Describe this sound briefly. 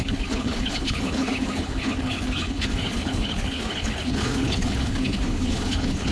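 VzBoT high-speed 3D printer printing: its stepper motors buzz under a steady low hum as the toolhead makes rapid moves.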